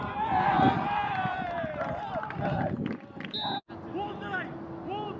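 Several voices yelling together on a soccer field, loudest about half a second in as a shot goes at goal. The yelling breaks off abruptly about three and a half seconds in, followed by quieter scattered calls over a steady low hum.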